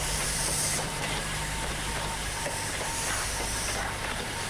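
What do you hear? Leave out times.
British Rail InterCity 125 high-speed train running through the station at speed: a steady rushing noise of wheels on rail and air from the passing Mark 3 coaches.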